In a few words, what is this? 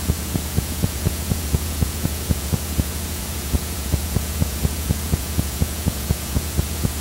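electrical hum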